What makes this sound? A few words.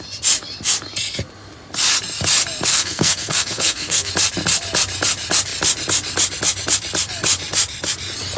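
air puffs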